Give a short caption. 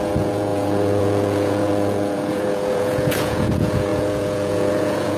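Steady machine hum with several fixed pitches, some fading in and out, like a fan or household appliance running. A few soft knocks break in.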